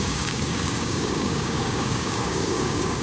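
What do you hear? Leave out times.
Portable camping gas stove burning with a steady hiss under a small griddle, as frozen beef tripe and intestine are laid on it and begin to sizzle. A few faint light clicks and rustles of a plastic bag come through.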